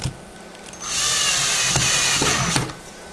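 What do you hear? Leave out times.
Cordless drill driving a screw into a wooden panel.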